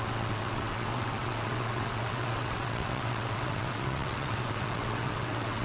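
Steady low mechanical hum with a broad rushing noise over it, unchanging throughout, with one brief low bump near the end.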